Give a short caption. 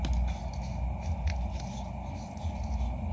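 Plastic diffuser dome of an LED bulb being twisted and worked loose by hand, plastic rubbing and scraping against the bulb's housing.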